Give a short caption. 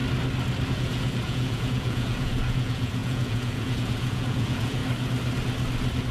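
Claas Lexion combine harvester running under load as it cuts barley: a steady drone of engine and machinery.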